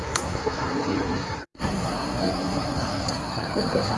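Steady high-pitched drone of insects in the forest, with faint voices in the background. The sound drops out completely for an instant about one and a half seconds in.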